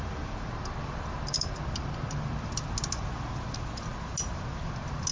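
Scattered light metallic clicks and ticks from a spark plug socket and wrench being worked as a spark plug is threaded into the engine, with one sharper click a little past four seconds in. A faint low hum runs underneath.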